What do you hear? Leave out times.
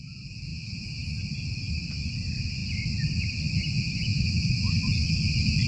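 Dense insect chorus.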